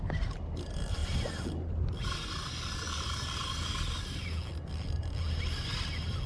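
Penn Slammer spinning reel being cranked, its gears whirring steadily, with short breaks about one and a half seconds in and about four and a half seconds in, stopping just before the end. A single sharp click comes right at the start.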